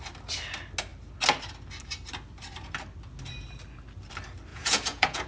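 Scattered sharp clicks and taps of hands handling parts inside a steel desktop PC case, the loudest about a second in and a small cluster near the end.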